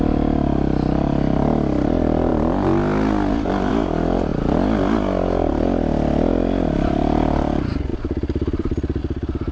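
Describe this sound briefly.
Four-stroke single-cylinder Yamaha WR enduro motorcycle engine revving up and down over and over as it is ridden along a rough dirt trail.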